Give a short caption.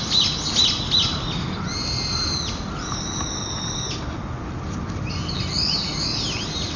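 A bird calling. First comes a run of about six short, high notes.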